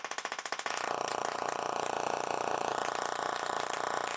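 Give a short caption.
Small tabletop Tesla coil (Tesla Coil 10 Max) sparking from its discharge needle.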